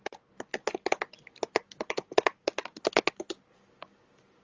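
Typing: a quick, irregular run of sharp taps and clicks that stops about three seconds in.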